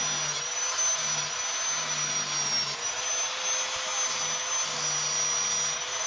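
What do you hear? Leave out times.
Electric angle grinder with a thin cutting disc running at a high steady whine, its pitch dipping slightly now and then, while cutting crosshatch grooves into a knife handle.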